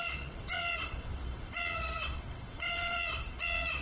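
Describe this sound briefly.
A bird calling over and over: a few drawn-out calls.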